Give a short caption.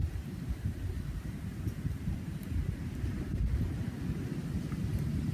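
Outdoor wind rumbling on the microphone.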